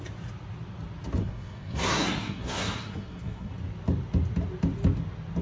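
Pneumatic rivet gun: two short hisses of air about one and a half and two and a half seconds in, then light clicks and knocks as the tool is handled, and a heavier knock near the end.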